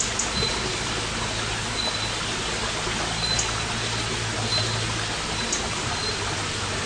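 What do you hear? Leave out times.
Small forest brook trickling and running steadily over stones.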